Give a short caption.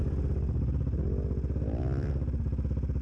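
Quad bike (ATV) engines riding on a sandy track, the engine note rising and falling with the throttle.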